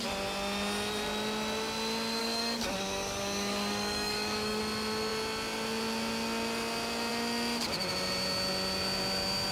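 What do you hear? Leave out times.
Onboard sound of a Formula Continental race car's 2-litre Ford Zetec four-cylinder engine running at high revs.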